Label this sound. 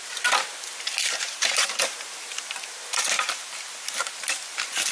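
handling knocks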